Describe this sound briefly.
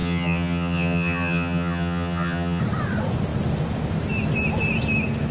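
Wild birds calling over a steady low rumble of outdoor background noise.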